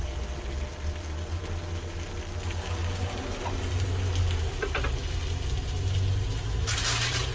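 Fish steaks sizzling on a hot home grill lined with parchment paper, over a steady low hum, with a few louder sharp noises near the end.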